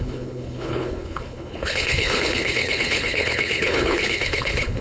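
Airsoft gun firing full-auto, a rapid, even stream of clattering shots starting about two seconds in and lasting about three seconds.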